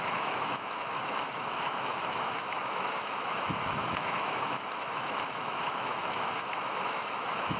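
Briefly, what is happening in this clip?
Heavy rain pouring steadily, an even hiss of rain on wet ground and standing water.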